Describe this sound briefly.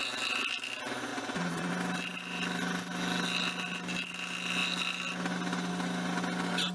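Wood lathe running while a turning tool cuts the inside of a cedar-and-epoxy-resin bowl.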